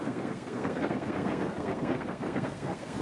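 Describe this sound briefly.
Wind blowing across the camera microphone.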